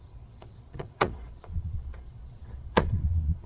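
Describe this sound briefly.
Magnetic decorative hinge strap clacking onto a steel garage door panel as it is positioned and pressed on by hand.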